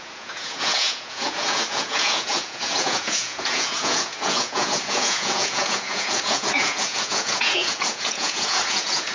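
A small dog's paws scratching and digging rapidly at bed sheets: a fast, continuous run of scraping, rubbing strokes on fabric, starting about half a second in and stopping near the end.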